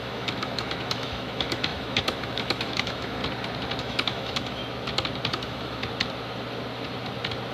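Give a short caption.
Fast typing on a computer keyboard.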